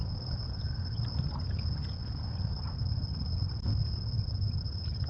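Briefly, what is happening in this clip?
Crickets trilling in one steady high-pitched tone over a low steady rumble.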